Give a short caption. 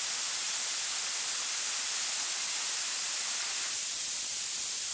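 Central Pneumatic HVLP gravity-feed spray gun hissing steadily as compressed air sprays lacquer thinner through it to flush it clean.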